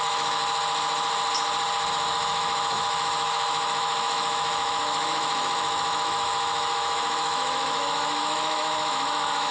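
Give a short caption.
Milling machine running steadily while boring a hole in a metal plate, giving a constant machine hum with several held whining tones.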